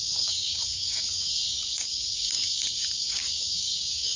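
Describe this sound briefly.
A steady insect chorus in the trees, swelling and fading slowly, with a few sharp snaps of kindling sticks being broken and laid on a small campfire.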